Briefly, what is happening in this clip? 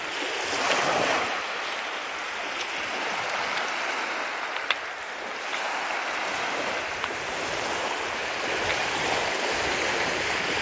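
Small lake waves lapping and washing up onto a gravel and pebble beach in repeated surges, with wind rumbling on the microphone.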